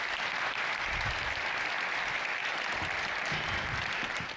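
Audience applauding steadily, dense clapping that cuts off suddenly near the end.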